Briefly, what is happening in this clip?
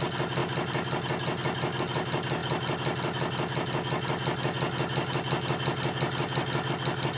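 American Model Quarter Horse model steam engine running at a steady speed, with a fast, even chuffing beat and a constant hiss. It is belt-driving a cast-iron bench grinder's stone wheel.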